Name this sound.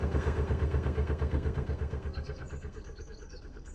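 boat engine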